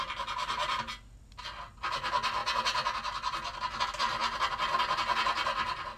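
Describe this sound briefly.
A hand file rasping around freshly drilled half-inch holes in a steel tractor loader bucket, deburring them.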